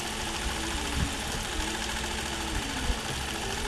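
Nolting Pro longarm quilting machine stitching steadily, its head driven across the quilt under IntelliQuilter computer guidance.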